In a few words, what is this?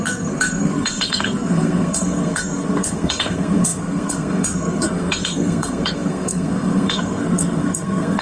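hammer on anvil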